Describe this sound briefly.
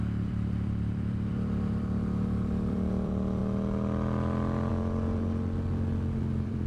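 Yamaha XSR700's 689 cc parallel-twin engine running through a Two Brothers SR1 aftermarket exhaust, the motorcycle cruising at steady speed.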